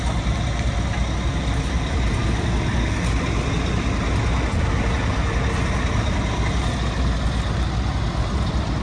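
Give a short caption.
Scania P370 tipper's five-cylinder diesel engine idling steadily with a low rumble.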